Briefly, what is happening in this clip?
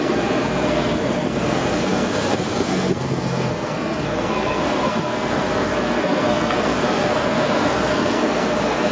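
City street traffic: cars, an SUV and vans driving past through an intersection, a steady wash of road noise with a constant hum underneath.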